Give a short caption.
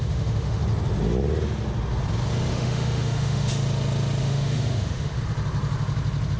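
Yamaha R3 sport bike's parallel-twin engine running at highway speed, picked up by a GoPro on the bike under heavy wind rush on the microphone.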